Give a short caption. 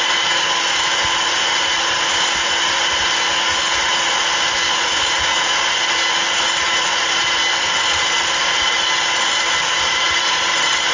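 CNC router spindle with a long straight bit milling a wooden leg turned on a rotary axis: a steady spindle whine over the continuous noise of the bit cutting into the wood.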